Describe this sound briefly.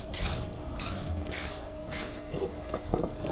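Metal clinks and clanks of hand tools working on a car's front suspension and brake hub, in irregular bursts of sharp knocks. A steady low hum runs underneath throughout.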